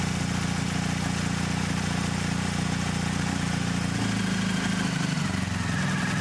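BMW R1250GS boxer-twin motorcycle engine idling steadily, its note shifting slightly about four seconds in.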